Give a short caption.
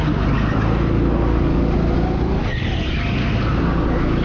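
Go-kart engine heard from the driver's seat, its pitch rising and falling over and over as the kart speeds up along the straights and slows for the corners, with the tyres squealing in the bends.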